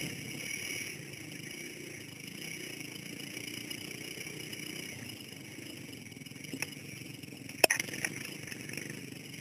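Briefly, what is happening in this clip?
Dirt bike engine running as it rides a rutted trail, the revs rising and falling with the throttle. A few sharp knocks come as the bike crosses the rough ground.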